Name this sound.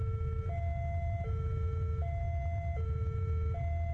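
crossing siren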